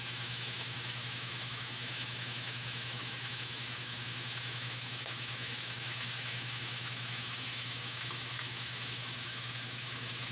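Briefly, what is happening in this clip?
Seasoned oxtail pieces sizzling steadily as they sear on a hot griddle, over a steady low hum. A few light clicks are heard as the pieces are turned.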